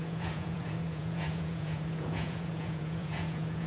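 Small Orenstein & Koppel 0-8-0T steam locomotive working a loaded cane train, its exhaust beating slowly at about two beats a second over a steady low hum.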